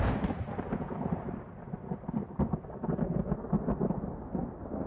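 A thunderclap: a sharp crack, then a long rolling rumble with scattered crackles.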